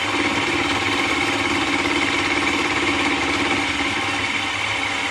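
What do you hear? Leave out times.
Milling machine running steadily with an end mill turning in the spindle, machining a square aluminum block held in the vise.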